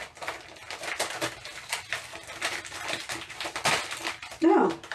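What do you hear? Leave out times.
A small paper seed packet being handled and pulled open by hand, with irregular crinkling and rustling of paper.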